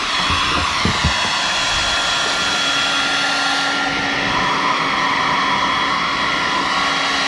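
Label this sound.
heat gun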